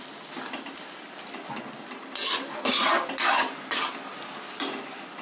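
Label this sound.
stirring ladle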